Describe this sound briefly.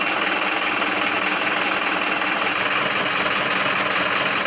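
Small engine of a portable hydraulic rescue-tool power unit running steadily at speed, with a fast even pulsing.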